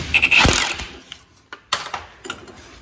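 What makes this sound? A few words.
power drill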